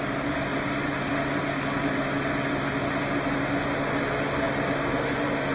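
Steady machine hum with a constant low drone that does not change in pitch or level.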